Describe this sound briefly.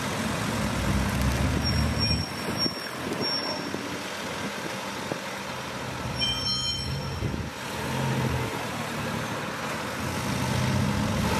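Classic car engines running at low speed as cars roll in one after another, the low engine note rising and fading.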